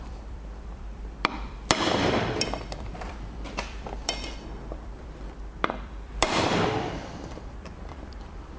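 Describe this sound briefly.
Ball-peen hammer striking a hand impact screwdriver to break loose corroded screws in a Honda BF40 outboard's gearbox case.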